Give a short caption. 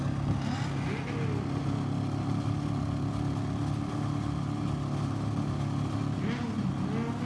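Ferrari 360 Challenge Stradale's V8 idling and being blipped again and again, the revs shooting up and dropping back in quick arcs.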